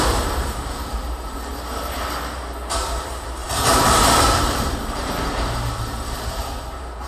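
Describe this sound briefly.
Harsh noise performance: a dense, distorted wall of amplified noise from contact-miked chains and sheet metal.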